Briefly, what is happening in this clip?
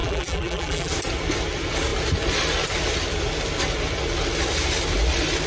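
A person chewing a sandwich close to the microphone.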